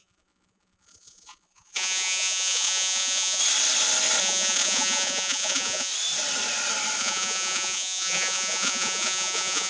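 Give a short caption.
Angle grinder fitted with a chainsaw bar-and-chain attachment cutting through a chipboard panel. The motor runs at full speed in three spells with short pauses between them.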